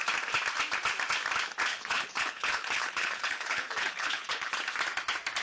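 Small audience applauding, loud, dense hand-clapping right at the microphone.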